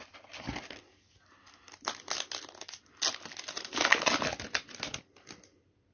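Foil Yu-Gi-Oh! booster pack wrapper crinkling and tearing as it is opened, a run of crackly rustles that grows loudest about three and a half seconds in and stops about five and a half seconds in.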